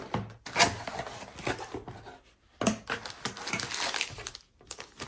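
Cardboard box flaps being opened and handled, with the crinkling of a plastic bag holding a cable, in irregular rustling bursts with a sharp click under a second in.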